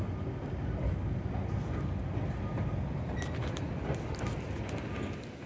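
Kurobe Gorge Railway trolley train running along its narrow-gauge track, heard from on board as a steady low rumble of wheels and running gear. A run of sharp clicks and rattles from the rails comes about halfway through.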